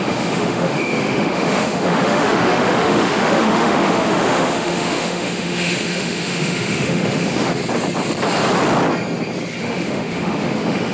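Mako powerboat running fast: a steady engine drone under loud rushing wind on the microphone and water rushing past the hull.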